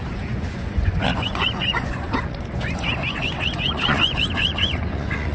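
Mute swans and mallards calling at close range: runs of short, high calls, several a second, about a second in and again from about two and a half to four and a half seconds in.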